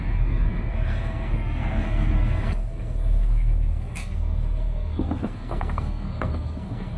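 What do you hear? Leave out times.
Twin Caterpillar diesel engines of a Mikelson 43 sportfisher idling, a steady low rumble.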